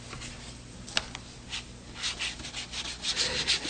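Watercolor brush scrubbing and swirling paint in a palette's mixing well: faint rubbing strokes that come quicker in the last two seconds, with a light click about a second in.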